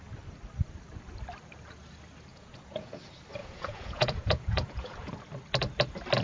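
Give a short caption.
Canoe being paddled on a creek: scattered knocks and light splashes of the paddle.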